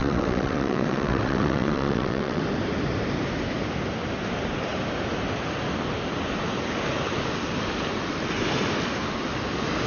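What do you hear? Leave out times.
Ocean surf breaking and washing up a sand beach, with wind buffeting the microphone.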